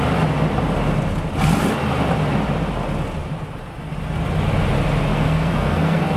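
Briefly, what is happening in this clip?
Exhaust of a 1994 Buick Roadmaster's 5.7-litre LT1 V8 at the tailpipe, running with a steady low rumble and revved up several times, the sound swelling and dropping back each time.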